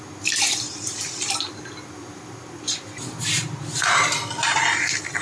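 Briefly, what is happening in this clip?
Water poured and dripping onto sugar in a kadhai, with light clinks of utensils against the metal pan, as sugar syrup is started.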